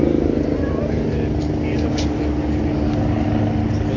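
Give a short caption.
Steady hum of motor-vehicle engines, with indistinct voices of people talking.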